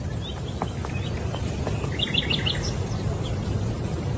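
Outdoor garden ambience: faint bird chirps, with a short cluster of quick chirps about two seconds in, over a low steady background rumble.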